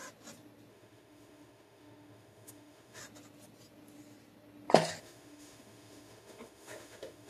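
Flour sifter's bottom rim cutting circles from rolled pie dough on the work surface: soft scraping, a sharp knock about five seconds in and a smaller one near the end, over a faint steady hum.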